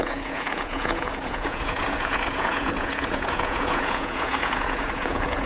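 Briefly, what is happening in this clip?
Bicycle with knobby tyres ridden over a loose gravel desert track: tyre crunch and frame rattle over stones.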